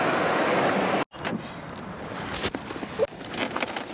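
A loud, steady rush of shopping-mall noise for about a second, cut off suddenly. Then comes the quieter inside of a car, with a few small clicks and knocks.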